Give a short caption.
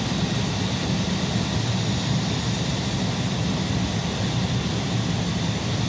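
Steady low drone of an airliner heard from inside its cabin, with no rise or fall.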